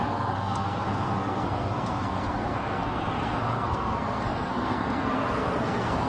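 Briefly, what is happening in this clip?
Steady road traffic noise from cars on the highway alongside, heard from a bicycle riding along the shoulder.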